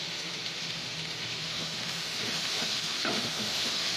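Sliced onions sizzling in hot oil in a nonstick kadai over medium heat, stirred with a silicone spatula; the sizzle grows a little louder about halfway through.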